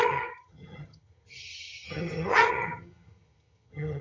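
Husky-type dog barking in pitched, talking-style calls, demanding a walk: a loud call at the start, a short one about a second in, and a longer loud one past the middle.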